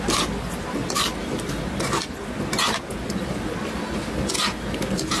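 A metal spoon scraping against a wok while stirring wet, syrupy shredded vegetables and pineapple, with short irregular scrapes about once a second.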